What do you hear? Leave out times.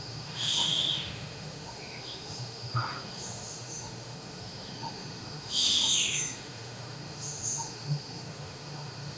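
Insects trilling, a steady high-pitched drone.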